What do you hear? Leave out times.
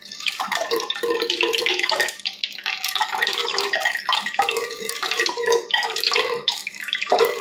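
A thin stream of water poured from a plastic water bottle into an open aluminium drink can, trickling and splashing unevenly throughout.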